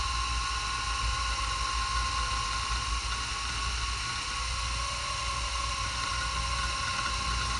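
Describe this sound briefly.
Conner CP2045 2.5-inch SCSI hard drive spinning with a steady high whine while its heads seek, reading the system as the computer boots. Its rubber head-stop bumper has been repaired, so the heads move freely.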